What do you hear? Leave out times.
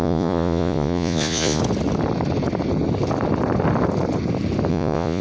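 Wind rushing over the microphone of a camera on a moving road bike, a loud steady low rumble.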